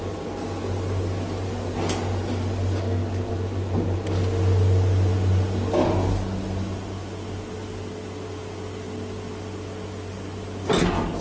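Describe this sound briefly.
1991 KONE hydraulic elevator rising.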